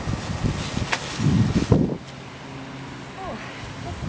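Wind buffeting the microphone outdoors, an irregular rumble with a few sharp clicks, for about two seconds. It then drops off sharply to a quieter, steady low hum.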